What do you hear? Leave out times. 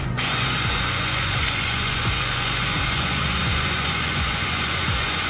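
Cordless drill spinning an abrasive disc against the corroded wheel hub face, grinding the rust off.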